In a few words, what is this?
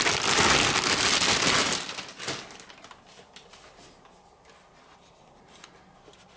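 packaging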